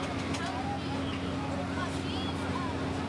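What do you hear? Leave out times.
Many people talking at once over a steady low machine hum.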